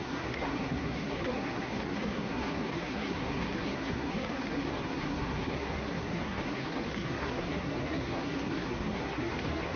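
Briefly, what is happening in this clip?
Diesel freight locomotives of an approaching empty coal train, a steady distant low engine drone under an even hiss.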